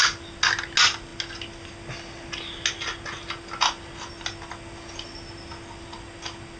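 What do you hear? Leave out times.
Small metal parts clicking and clinking as they are handled and fitted together.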